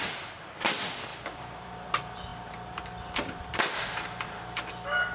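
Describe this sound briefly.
Pneumatic framing nailer firing nails into wooden roof framing, over a dozen sharp shots at uneven intervals.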